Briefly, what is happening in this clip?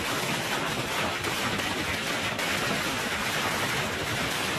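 A long string of firecrackers exploding in a rapid, continuous crackle of bangs.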